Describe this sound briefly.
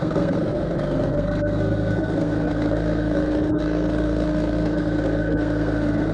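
Ural sidecar motorcycle's flat-twin engine running under way, heard close up from the bike with road and wind rush.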